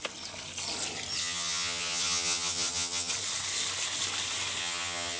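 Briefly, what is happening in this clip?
Water from a garden hose streaming onto a clump of plant roots and splashing onto wet, muddy ground.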